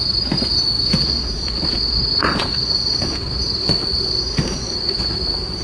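Insects trilling in a steady, unbroken high chorus, with footsteps at a walking pace underneath and one sharp click about two seconds in.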